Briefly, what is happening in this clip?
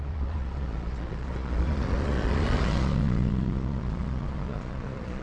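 A car driving past on the street.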